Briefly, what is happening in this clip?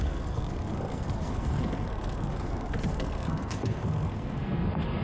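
Fishing boat's outboard motor running steadily, with scattered clicks and creaks from a salmon reel being cranked under load from a hooked chinook.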